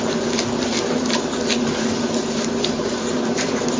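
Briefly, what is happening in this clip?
A small dog licking peanut butter off a plastic zip-top bag.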